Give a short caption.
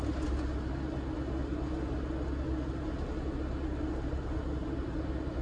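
Camper van driving along a road, heard from inside the cab: a steady rumble of engine and tyres with a low drone that holds even throughout.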